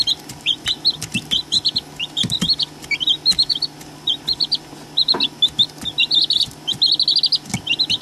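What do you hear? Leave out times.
Domestic chicks peeping: quick runs of short, high-pitched peeps, repeated without a break, over a faint steady low hum.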